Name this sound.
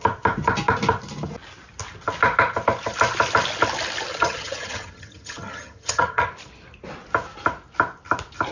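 food chopping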